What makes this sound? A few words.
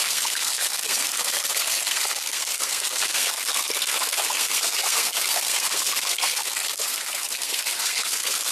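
water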